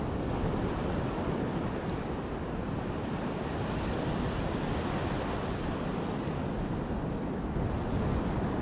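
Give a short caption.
Ocean surf breaking and washing over the shallows, a steady rushing noise.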